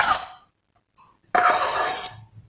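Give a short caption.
Metal spoon clinking and scraping against a stainless steel bowl as grated carrot is scraped out.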